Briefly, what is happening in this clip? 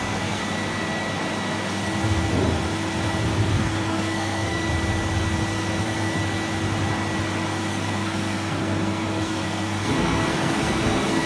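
A 2001 Zelmer Wodnik 5 Profi System (619.5.B51E) washing vacuum cleaner runs steadily with a high whine while its carpet-washing nozzle is drawn over a rug.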